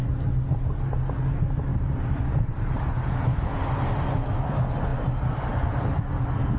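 Steady hum and rumble of a Jetson Bolt Pro electric bike riding along a concrete sidewalk, with wind rushing over the microphone that grows louder around the middle.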